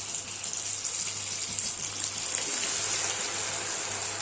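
Corn-flour-coated chickpeas deep-frying in hot oil: a steady sizzle that jumps up suddenly at the start as they drop into the oil, with faint crackling throughout.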